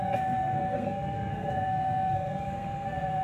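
Railway level-crossing warning alarm sounding a two-tone signal, a higher and a lower tone taking turns a little faster than once a second, over a low rumble. It is the signal that the crossing is closed for an approaching or departing train.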